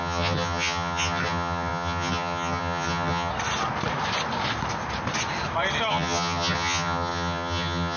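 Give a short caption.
Basketball bouncing on an outdoor hard court, sharp bounces scattered irregularly throughout, with footsteps and players' voices calling out now and then.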